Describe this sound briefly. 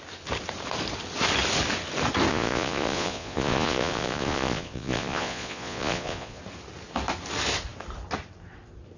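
Plastic sacks crinkling and rustling underfoot as someone walks over them, in irregular bursts.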